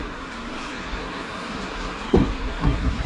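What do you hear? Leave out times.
Robot vacuum running with a steady low motor hum, knocking against the wooden ramp transition at the step between two hardwood floors.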